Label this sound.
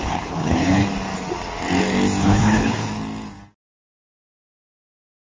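electric train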